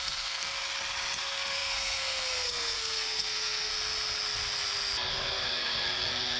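A small electric power tool's motor running steadily with a whine, dropping slightly in pitch about halfway through and holding there.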